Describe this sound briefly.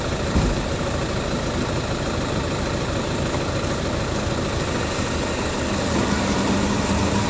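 Crane truck's diesel engine idling steadily.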